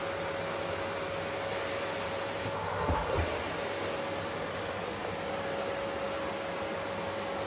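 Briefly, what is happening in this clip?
Bosch BGS21X320 bagless canister vacuum cleaner running steadily with a whine, its bare hose end sucking at fabric on the floor, with a few brief knocks.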